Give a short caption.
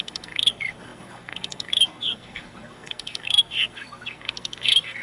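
Flock of tundra swans calling, a dense chorus of many overlapping high honks over a low rumble.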